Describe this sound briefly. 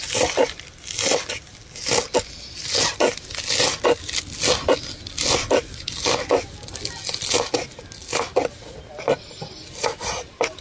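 Kitchen knife shredding cabbage on a wooden cutting board: a steady run of crisp crunching cuts, each ending in a knock of the blade on the board.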